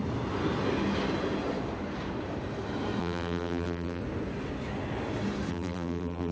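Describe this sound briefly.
Double-stack intermodal container well cars of a freight train rolling slowly past up close: a steady rumble of steel wheels on the rails, with a few light clicks.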